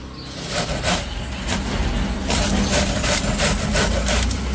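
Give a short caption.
Vegetables scraped in quick, irregular strokes against a stainless steel box grater over a steel bowl, over a steady low hum.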